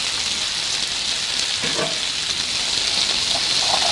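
Diced onion sizzling in hot sunflower oil in a frying pan, a steady hiss. Near the end a utensil stirs the onion with a run of short scrapes against the pan.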